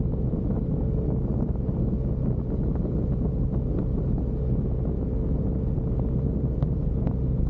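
Riding noise from a moving Yamaha Aerox 155 scooter: wind rushing over the microphone, with the scooter's 155 cc single-cylinder engine running at a steady speed underneath.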